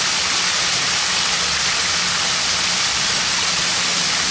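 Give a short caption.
Water pouring in a curtain off the rim of a mushroom-shaped splash-pad fountain and splashing down, a steady rushing sound with a faint low hum underneath.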